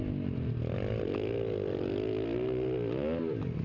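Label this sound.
dirt bike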